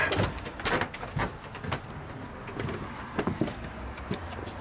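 Scattered knocks and clicks from a house door and footsteps on a wooden deck, over a steady low rumble.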